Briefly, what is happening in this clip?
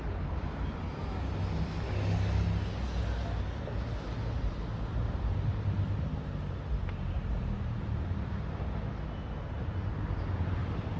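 Busy road traffic: car engines running and passing. Engine notes rise in pitch several times as vehicles pull away.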